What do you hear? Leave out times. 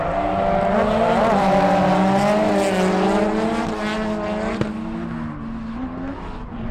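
Several drift cars sliding in a tandem train, their engines revving up and down against one another with tyres squealing.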